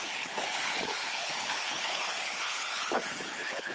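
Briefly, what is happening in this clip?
Radio-controlled short course 4x4 trucks racing on a dirt track, their motors whining high and wavering as they speed up and slow down through the corners.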